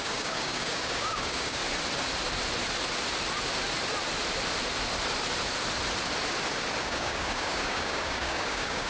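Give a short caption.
A waterfall pouring down a rock face onto the boulders below, making a steady, loud rushing noise.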